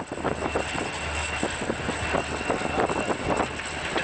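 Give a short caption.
Wedge snow plow pushed by a diesel locomotive running through snow drifts: a steady rushing noise of plowed snow and train with a low hum and scattered clatter from the wheels.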